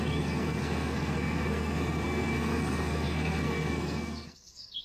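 Diesel engine of a truck-mounted knuckle-boom crane running steadily while the crane lifts a load, with birds chirping over it. The sound cuts off abruptly near the end.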